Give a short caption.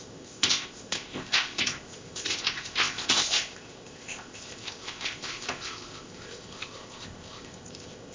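A pet pig picking up and eating a paper dollar bill off a hardwood floor.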